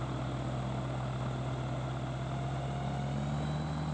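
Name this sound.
gyrocopter engine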